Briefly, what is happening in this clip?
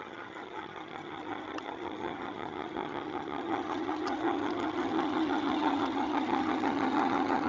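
O-scale three-rail toy train running on outdoor track.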